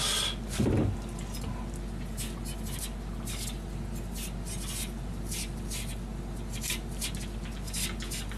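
Kitchen knife paring the skin off a daikon radish round held in the hand, giving faint scattered scraping ticks, with one knock about half a second in. A steady low hum runs underneath.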